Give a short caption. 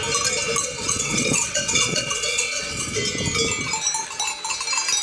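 Several livestock bells ringing on and off together, their clanks at many different pitches overlapping throughout.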